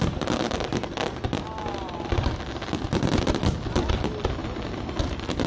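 Aerial firework shells bursting in rapid succession, a dense run of overlapping bangs and crackles. They are thickest in the first second and a half, thin out in the middle, and pick up again near the end.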